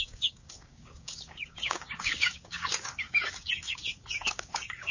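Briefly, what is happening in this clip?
A flock of Red Ranger broiler chickens moving about in a wire-mesh chicken tractor: many small scratching and pecking clicks on wood-chip mulch, with soft clucks and short chirps.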